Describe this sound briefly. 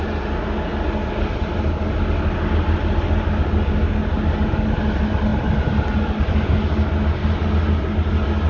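NS VIRM double-deck electric train rolling past, its wheels clicking sharply over rail joints and points, with a few brief wheel squeals.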